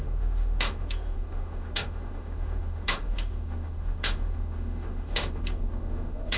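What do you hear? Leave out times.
The 1889 mechanical tower clock movement ticking.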